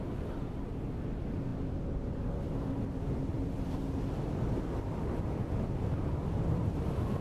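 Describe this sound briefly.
Steady rushing of sea waves and wind, slowly growing louder.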